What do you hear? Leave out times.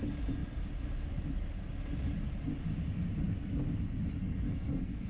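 Cockpit noise of an Embraer Phenom 300E taxiing: a steady low rumble from its idling twin jet engines and the wheels rolling over the taxiway, with a few faint knocks.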